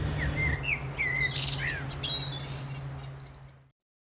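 Small birds chirping and singing: a run of short high whistled notes and quick slides, over a low steady hum. The sound fades and cuts off to silence just before the end.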